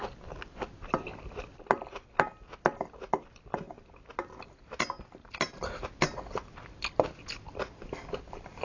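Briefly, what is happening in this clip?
Close-miked eating: a person chewing mouthfuls of rice and braised saury with kimchi, with many small wet mouth clicks throughout.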